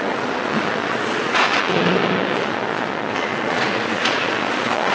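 Ice hockey game heard in a rink from the stands: a steady wash of skates on the ice, a louder surge of crowd and rink noise about two seconds in, then a few sharp clacks of sticks and puck.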